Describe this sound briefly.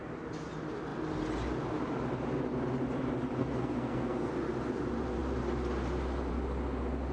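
Highway traffic.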